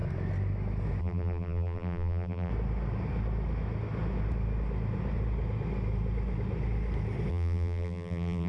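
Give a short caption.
Charter fishing boat's engine running steadily, heavy at the low end.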